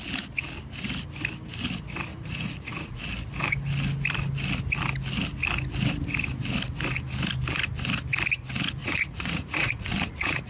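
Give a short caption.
Bow drill with a ceramic spindle grinding in a softwood fireboard.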